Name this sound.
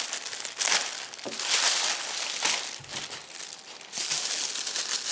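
plastic bag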